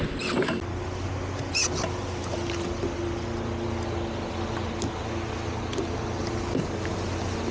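Personal watercraft (jet ski) engine idling steadily, with scattered light clicks and one sharp knock about six and a half seconds in.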